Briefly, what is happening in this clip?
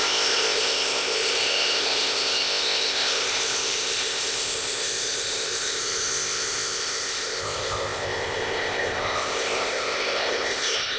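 Hercules 14-inch, 15-amp abrasive cut-off saw grinding through steel rectangular tubing with a loud, harsh rush.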